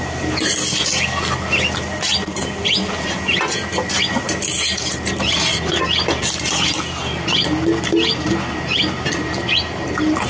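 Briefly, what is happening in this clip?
Metal forks clinking and scraping on steel plates in irregular clicks, with the noises of two people eating instant noodles.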